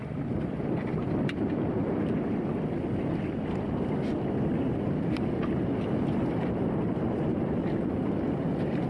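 Steady wind noise on the microphone, a dull even rushing, with a few faint ticks.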